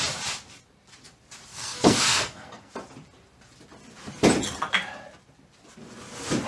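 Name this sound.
human breathing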